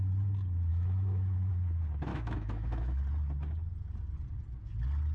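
Pickup truck engines running hard as a stuck second-generation Dodge Ram is pulled out of deep snow by another pickup on a tow line, its tyres spinning in the snow. A short burst of clattering and scraping comes about two seconds in.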